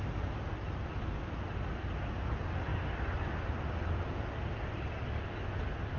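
Steady distant airport and traffic noise: a low rumble with a broad hiss over it, and no aircraft passing close.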